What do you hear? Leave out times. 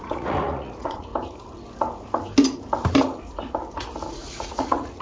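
A spatula stirring a watery green paste in a glass dish.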